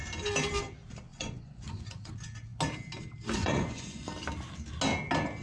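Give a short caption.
Steel header tubes and flange pieces of a multi-piece long-tube header clinking and knocking as they are handled and offered up to the engine's exhaust ports, with scattered sharp clanks.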